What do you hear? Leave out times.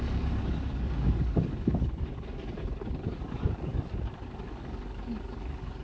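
A vehicle engine running at low revs as it creeps along behind a walking elephant, a steady low rumble.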